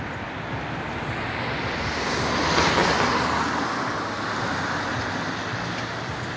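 A car passing close by on the street: its tyre and engine noise swells to a peak about two and a half seconds in, then fades away.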